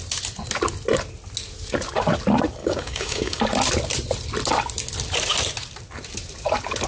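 Hands digging into a muddy crab burrow through dry leaf litter: faint, irregular soft squelches mixed with crackles of dry leaves and twigs.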